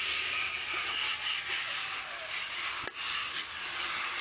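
Water from a garden hose spray nozzle hissing steadily as it sprays into and rinses out a small plastic bucket, with one sharp knock about three seconds in.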